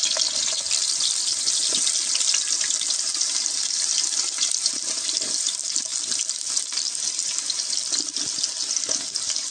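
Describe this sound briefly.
Freshly added sliced onions sizzling in hot ghee in a large cooking pot, the first stage of browning them for pulao.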